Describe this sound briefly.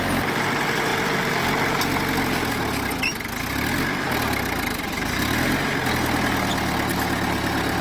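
Heavy earthmoving machine's diesel engine running under changing load.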